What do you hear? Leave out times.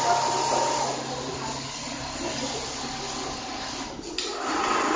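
Steady hissing whir of a factory floor with Richpeace multi-head automatic template sewing machines running.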